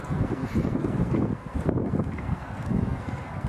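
Wind blowing on the camera microphone in uneven gusts.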